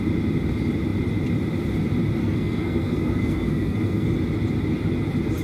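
Jet airliner's engines running at low power, heard from inside the cabin on the ground: a dense, steady rumble with a thin, steady high whine above it.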